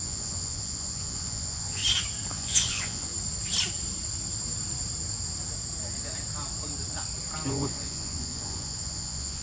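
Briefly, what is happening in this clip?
Steady high-pitched drone of an insect chorus in forest undergrowth, unbroken throughout.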